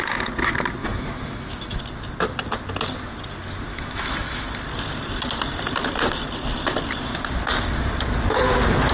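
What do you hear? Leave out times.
Mountain bike rolling on paved road, giving scattered clicks and rattles.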